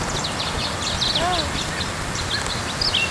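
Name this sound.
birds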